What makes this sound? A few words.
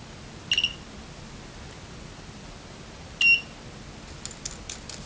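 buzzer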